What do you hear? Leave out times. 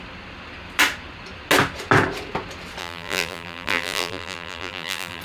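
Cardboard trading-card boxes and packs being cut open and handled, making a string of irregular sharp clicks and taps.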